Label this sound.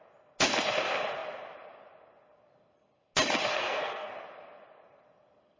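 rifle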